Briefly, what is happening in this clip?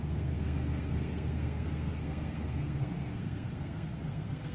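Inside a moving city bus: steady low rumble of the engine and road.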